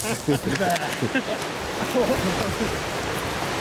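Steady rush of river rapids, with indistinct voices talking over it for the first couple of seconds.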